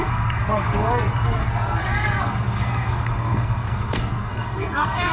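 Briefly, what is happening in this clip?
Voices of players and spectators calling out across a softball field.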